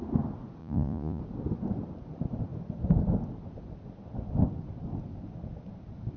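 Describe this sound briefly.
Thunderstorm.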